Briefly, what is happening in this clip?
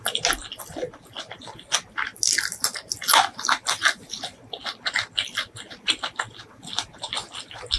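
Close-miked eating: a person chewing and crunching handfuls of rice and crispy fried fish, with many small wet mouth clicks and crackles.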